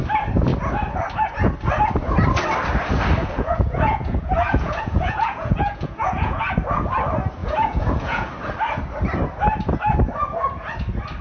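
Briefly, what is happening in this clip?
Many dogs barking and yelping at once, a dense overlapping chorus of short calls, over a low rumble.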